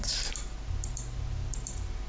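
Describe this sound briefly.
Computer mouse clicking a few times at scattered moments, short sharp ticks, over a steady low hum.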